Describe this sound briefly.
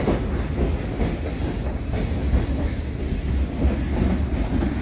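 Freight train of covered hopper cars rolling past below, with a steady low rumble and the clickety-clack of wheels over the rail joints.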